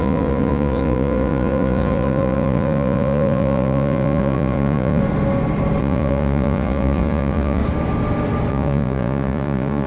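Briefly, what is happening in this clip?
Diesel engine and drivetrain of a MAN NG 262 articulated bus running under way.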